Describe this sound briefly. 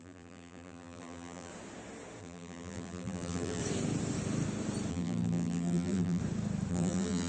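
Honda Beat ESP scooter's small single-cylinder engine running, getting louder.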